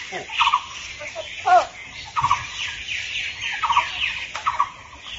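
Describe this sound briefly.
Birds calling in tea-garden woodland.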